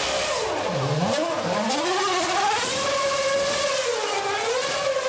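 McLaren MP4-23 Formula One car's Mercedes 2.4-litre V8 revving hard as it drives past. Its pitch dives sharply about a second in, then climbs again and rises and falls through several gear changes.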